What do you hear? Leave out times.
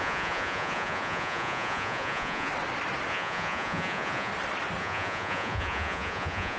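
Theatre audience applauding in a dense, steady wash.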